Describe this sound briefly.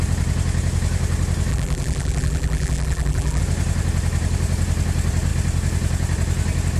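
Motorboat engine running steadily at cruising speed, with water rushing and splashing along the hull.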